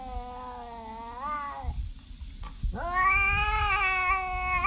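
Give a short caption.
Tabby cat caterwauling: three long, drawn-out yowls with wavering pitch.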